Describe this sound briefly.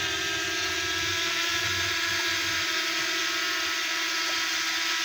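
A steady mechanical whine made of several constant pitches, like a small motor running.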